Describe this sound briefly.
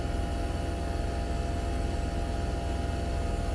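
Trane XV variable-speed air conditioner's outdoor unit running: a steady low hum from the compressor and condenser fan.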